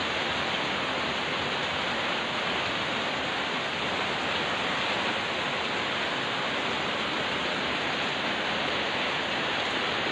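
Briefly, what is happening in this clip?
Heavy, steady typhoon downpour falling on corrugated metal roofs and pouring off their edges.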